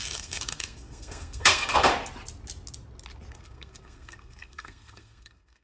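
Foil lid being peeled off a small plastic snack cup, with two loud crinkling, tearing rustles about two seconds apart. Fainter scattered clicks follow and die away.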